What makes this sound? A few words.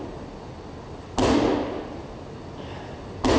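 medicine ball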